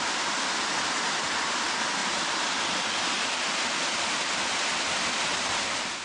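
Small waterfall cascading down a rock face into a pool: a steady rush of falling water that fades out near the end.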